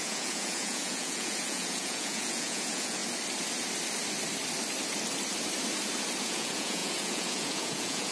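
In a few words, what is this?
waterfall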